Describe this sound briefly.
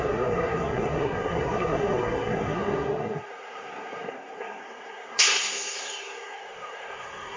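Diesel-electric locomotive idling at a standstill.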